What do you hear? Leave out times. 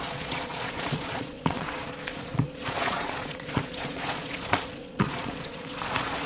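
Gloved hands tossing and rubbing salted napa cabbage in wet chili seasoning in a large bowl: wet squishing and rustling, with a few sharper slaps at irregular moments.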